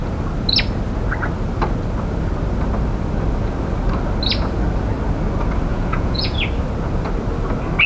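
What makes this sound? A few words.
tailorbird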